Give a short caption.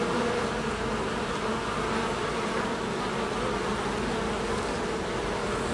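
Steady buzzing hum of many Carniolan honey bees flying in and out at the hive entrance, swelling briefly a few times as single bees pass close.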